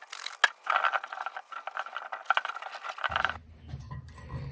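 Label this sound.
hose spray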